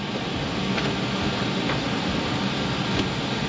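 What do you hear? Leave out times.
A steady mechanical drone.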